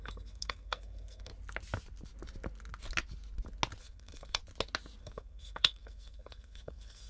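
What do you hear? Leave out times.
Fingertips and nails tapping and rubbing on a crinkly sheet-mask packet, with the packet crinkling as it is handled. The clicks come at an irregular pace.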